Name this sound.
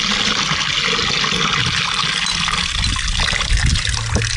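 running water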